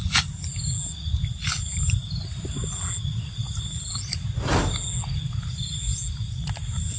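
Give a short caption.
Outdoor forest ambience: a steady low rumble with a thin, steady high insect drone above it, broken by scattered small clicks and rustles.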